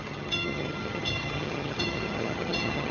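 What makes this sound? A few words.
train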